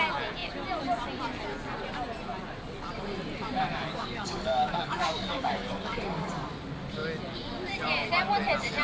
HSR Taichung Station, Taiwan - Ticket counter at the station
Ticket counter at the station, Station message broadcast
Binaural recordings, Sony PCM D100+ Soundman OKM II